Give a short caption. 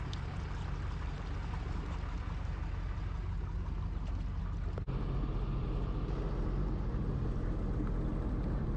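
Sea-Doo jet ski engine running steadily under way, with the rush of water.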